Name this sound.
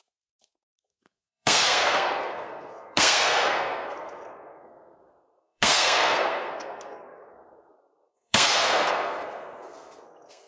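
rifle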